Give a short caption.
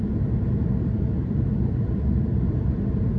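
Steady low rumble of a jet airliner's cabin in flight, engine and airflow noise heard from a window seat over the wing, as the aircraft descends on approach.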